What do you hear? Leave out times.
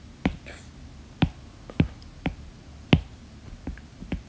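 Stylus tip tapping and writing on an iPad's glass screen.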